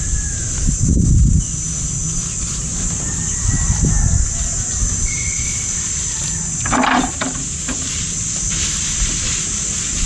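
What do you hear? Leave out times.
Steady high insect buzz.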